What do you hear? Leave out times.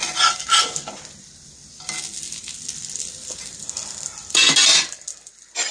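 A steel spatula scraping and knocking across a cast-iron tawa as roasted sardines are lifted off, with a faint sizzle of oil between strokes.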